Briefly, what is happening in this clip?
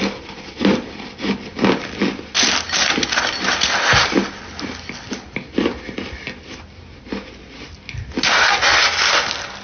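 Hardened baking-soda chunks crumbling, as a spoon scrapes through them in a bowl and they are crunched in the mouth. The sound comes in repeated bursts of crisp crumbling.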